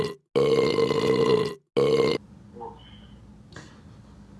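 A loud, steady buzzing drone, cut by two brief dropouts to dead silence, that stops about two and a half seconds in.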